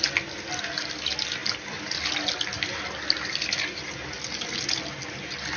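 Hands swishing and rubbing sliced bitter gourd in a bowl of water: steady sloshing with frequent small splashes as the slices are stirred and washed.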